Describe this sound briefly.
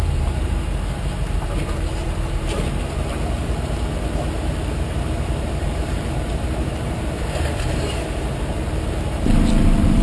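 Off-road vehicle engines revving hard in two long spells, the pitch climbing and falling as they work up a rocky slope, with an engine idling steadily in between.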